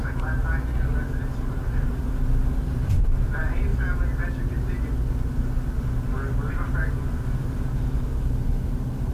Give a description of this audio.
Quiet, carpeted room. Television on in the background. Stereo mic (Audio-Technica, AT-822), recorded via Sony MD (MZ-NF810).